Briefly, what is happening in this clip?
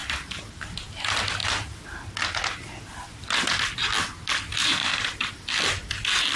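Soft rustling and breathing from people stretching on yoga mats.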